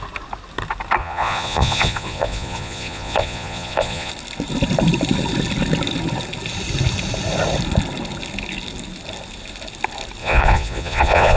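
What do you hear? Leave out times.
Scuba diver's exhaled bubbles rushing out of the regulator in a few long bursts, recorded underwater, with sharp clicks scattered between them.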